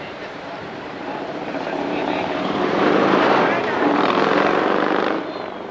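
A motor vehicle passing close by, its engine and tyre noise building over a few seconds, loudest in the middle, then dropping away about five seconds in.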